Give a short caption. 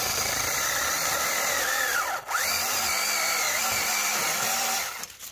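Muvyee 20-volt 6-inch battery-powered mini chainsaw cutting into a tree trunk.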